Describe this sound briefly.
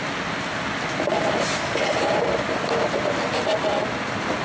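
HO scale model locomotives rolling along the layout track with a steady whirring hiss.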